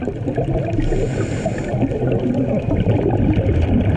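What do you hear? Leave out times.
Muffled underwater rushing and rumbling of water, as heard by a camera in an underwater housing.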